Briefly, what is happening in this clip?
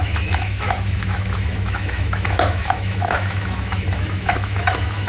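American Pit Bull Terrier gnawing a bone: an irregular run of clicks and cracks of teeth on bone.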